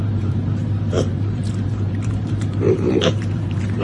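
Piglets giving a few short, soft grunts, about one, three and four seconds in, over a steady low hum.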